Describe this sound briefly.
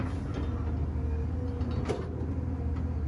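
Caterpillar 320B hydraulic excavator's diesel engine running steadily with a deep rumble, with a few sharp knocks from the bucket and soil.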